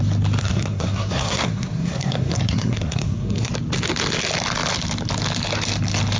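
Cardboard blind box and the figure's wrapping being handled and pulled open by hand: irregular crinkling and tearing, busiest about four seconds in, over a steady low hum.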